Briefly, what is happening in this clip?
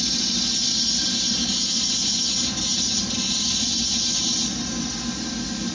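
A machine running with a steady low hum.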